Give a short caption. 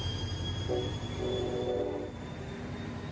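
NJ Transit diesel locomotive passing close by, its engine running with a heavy rhythmic throb under a whine that slowly rises in pitch.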